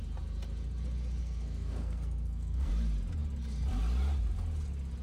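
Turbocharged mini truck's engine running hard, revving up and dropping back twice in the second half.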